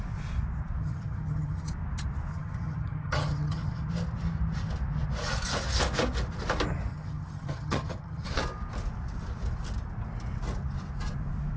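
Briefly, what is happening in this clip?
Clinks, scrapes and rubbing of thin titanium stove panels being handled and fitted together while a collapsible wood stove is assembled.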